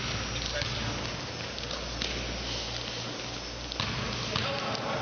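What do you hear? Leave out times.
A basketball bouncing on an indoor court floor in several sharp, irregularly spaced bangs during a game, over players' voices and a steady, echoing gym din.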